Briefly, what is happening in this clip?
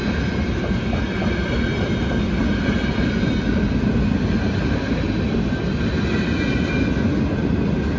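CSX freight train's cars rolling past in a steady low rumble, with faint high squeals coming and going.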